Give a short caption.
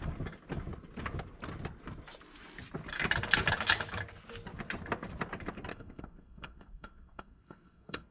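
Front wheel of a Honda TRX 500 quad being refitted and rocked by hand on its hub.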